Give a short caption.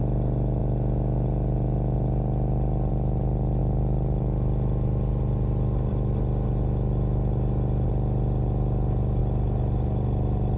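Morgan 3 Wheeler's air-cooled S&S V-twin running at a steady cruise, heard from the open cockpit: a steady low drone whose pitch barely changes.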